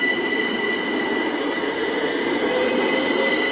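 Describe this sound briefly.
GWR Class 387 electric multiple unit pulling away from the platform: the traction motors whine, rising in pitch as it gathers speed, over a rumble of wheels on the rails with a steady high tone above.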